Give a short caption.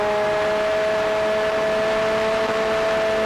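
Electric motor and propeller of an RC airplane heard from the onboard camera in flight.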